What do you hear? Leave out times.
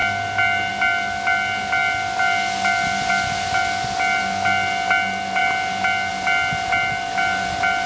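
Train running on an elevated railway.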